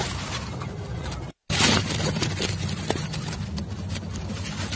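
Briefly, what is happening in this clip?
Zucchini leaves and stems rustling and scraping as a hand pushes through them, with scattered small clicks, over a low steady hum.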